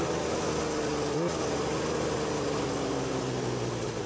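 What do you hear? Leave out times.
Honda CBX1000's air-cooled inline-six running loud through an aftermarket Marving exhaust under way.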